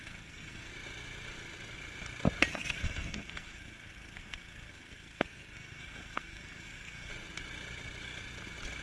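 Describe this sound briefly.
Dirt bike engine running at moderate speed.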